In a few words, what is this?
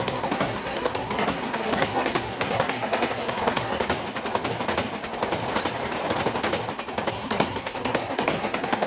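passing train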